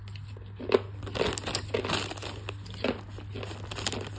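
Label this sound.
plastic bag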